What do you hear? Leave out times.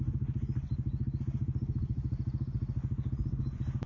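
An engine idling steadily, a rapid even throb.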